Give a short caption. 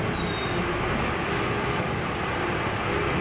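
MAN NL222 city bus under way, heard from inside the passenger cabin: the drivetrain's whine rises and falls in pitch as the bus speeds up and slows, over steady road and engine noise.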